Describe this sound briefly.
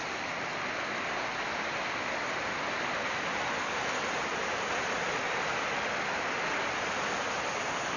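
Waterfall and the rocky cascades below it rushing in a steady, even noise, the water running in full, abundant flow.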